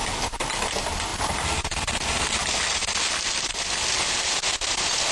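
KrAZ dump truck tipping its load: stones and gravel pour out of the raised steel body as a steady rushing rattle over the low running of the truck's diesel engine.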